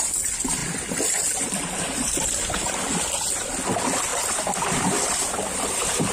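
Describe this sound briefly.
Water swishing along the hull of a moving wooden canoe.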